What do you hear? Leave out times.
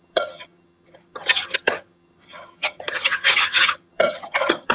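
Metal spoon scraping and stirring around a metal bowl as flour is mixed into wet cake batter, in irregular strokes of scratchy rubbing with short pauses between them.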